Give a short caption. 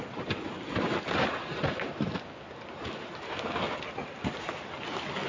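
Footsteps on the forest floor with irregular knocks and rustles of dry logs being lifted, dragged and set down.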